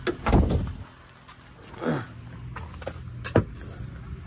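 Handling noises from a loose steel aftermarket exhaust pipe being carried and set down: a few sharp knocks and clicks, the loudest about half a second in, and a short falling squeal about two seconds in.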